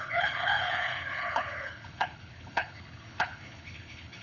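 A rooster crows for about two seconds, then a knife chops four times, about every 0.6 s, against a wooden chopping board, cutting lumps of palm sugar.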